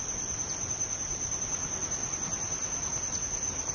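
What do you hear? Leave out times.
Insect chorus: a continuous high-pitched trill that holds steady without a break.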